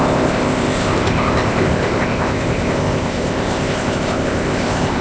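Handheld gas blowtorch flame running steadily as it chars octopus and conch on a griddle.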